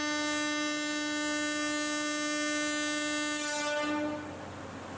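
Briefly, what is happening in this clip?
Horns of several Japanese trains, one clip after another with abrupt cuts between them: steady blasts and several shorter ones.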